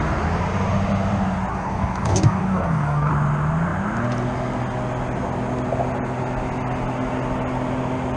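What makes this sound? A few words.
engine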